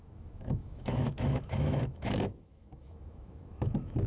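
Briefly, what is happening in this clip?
Milwaukee cordless driver with a socket extension running in short bursts, snugging up a car side mirror's 10 mm mounting bolts.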